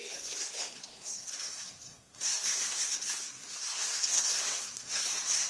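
Clear plastic bubble wrap crinkling and crackling as it is handled and pulled from a cardboard box, with a brief lull about two seconds in.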